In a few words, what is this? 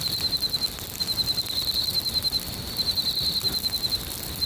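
chirping insect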